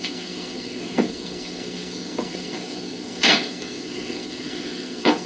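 Metal hose spigot being screwed by hand into a hole drilled in a plastic tote: five short clicks and knocks as it is turned, the loudest about two-thirds of the way through.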